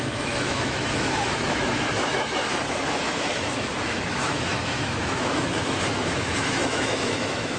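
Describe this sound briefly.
Double-stack intermodal well cars of a freight train rolling past at about 44 mph: a steady, loud rumble and rattle of steel wheels on the rails.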